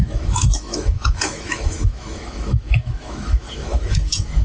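Computer keyboard keys being pressed, irregular clicks with dull knocks a few times a second.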